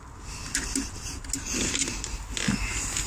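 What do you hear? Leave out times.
Hand work on heater hoses and their clips in a car engine bay: scattered light clicks, knocks and rustles of plastic and metal parts being handled.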